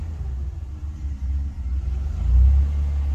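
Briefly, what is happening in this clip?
Inside the cabin of a 1990 Dodge Grand Caravan with its 3.3-litre V6 driving along at low speed: a heavy low rumble that swells and fades, with the engine note rising and falling several times as it pulls away.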